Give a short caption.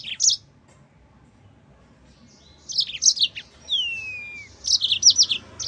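Yellow-fronted canary (mozambik) singing in long, lively phrases of rapid high trills mixed with quick down-slurred whistled notes.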